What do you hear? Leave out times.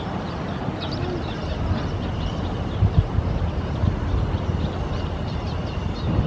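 Marsh ambience of small birds chirping, with short high calls scattered throughout over a faint steady high tone.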